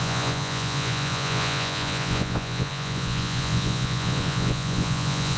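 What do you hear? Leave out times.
Quadcopter's electric motors and propellers buzzing steadily as heard from a camera on board, with a rush of air noise and small shifts in motor pitch as the craft manoeuvres.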